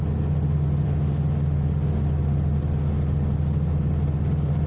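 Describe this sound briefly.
Car driving at steady highway speed, heard from inside the cabin: a steady low hum of engine and tyre noise.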